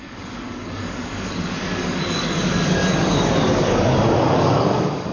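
Jet airliner flying overhead: its engine noise with a high whine builds steadily, is loudest about four and a half seconds in, then falls away.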